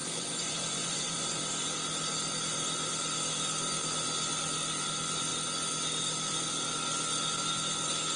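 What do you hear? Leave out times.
Circular saw blade of a CNC wood lathe, its spindle at 3000 rpm, taking a 3 mm-deep cut along a turning wooden baseball bat blank. The sound is a steady, high-pitched whine and hiss that does not change.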